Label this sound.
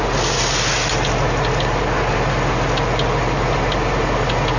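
car controls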